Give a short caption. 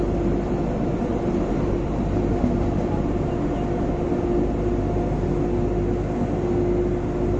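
Moving train heard from on board: a steady loud rumble of the running carriage with a constant droning hum.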